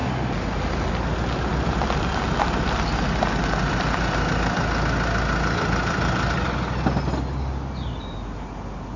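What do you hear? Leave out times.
A motor vehicle's engine running with road and traffic noise, its low hum shifting in pitch, in several clips joined with abrupt cuts.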